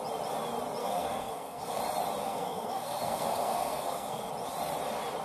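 Electric balloon inflator pump running steadily, blowing air into a foil shell-shaped balloon, with short squeaky glides over the noise of the pump. The pump cuts off at the very end.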